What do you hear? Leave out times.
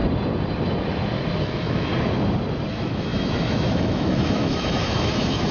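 Boeing 777F freighter's GE90 jet engines on low final approach passing close overhead: a loud, steady jet rumble with whining tones that slowly fall in pitch as it goes past.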